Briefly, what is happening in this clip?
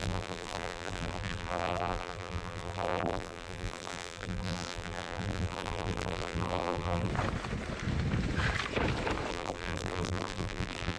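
Wind buffeting the microphone over the steady rumble of a mountain bike descending a dirt trail covered in dry leaves, with the tyres crunching through the leaves and the bike rattling and knocking over bumps.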